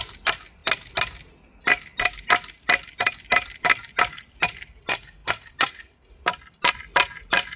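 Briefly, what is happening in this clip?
Hammer peening a scythe blade on a small anvil set in a log.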